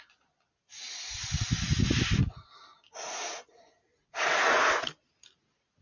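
Several blow pens held together and blown through three times, a breathy hiss of air spraying ink. The first blow is the longest and loudest, with a low rumble; the other two are shorter.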